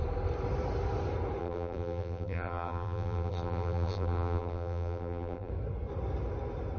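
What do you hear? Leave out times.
Semi truck's diesel engine running at low speed, heard from inside the cab, a steady low rumble.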